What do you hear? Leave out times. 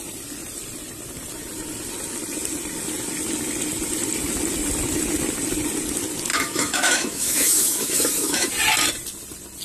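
Beef stew simmering in an aluminium pot over a wood fire, a steady bubbling hiss, with a metal ladle clinking against the pot and its lid.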